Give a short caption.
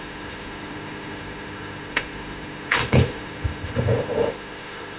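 Plastic snap-fit clips on a mini WiFi spy camera's case clicking as its back cover is pried off. A sharp click comes first.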